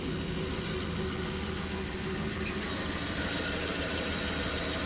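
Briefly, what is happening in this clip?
Delta 28-651 Model 20 20-inch vertical band saw switched on.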